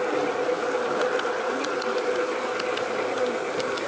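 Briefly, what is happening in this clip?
A G-scale model train running along garden track, its small electric motor and gearing giving a steady buzz at one pitch, with a few light clicks from the wheels on the rails.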